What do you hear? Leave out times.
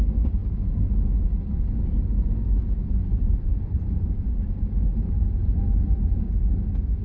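Steady low rumble of an airliner's engines and wheels heard from inside the cabin as the jet rolls along the airfield after landing.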